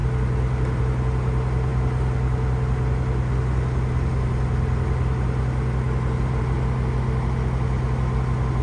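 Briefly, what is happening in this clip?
Heavy diesel engines of earthmoving machines running steadily.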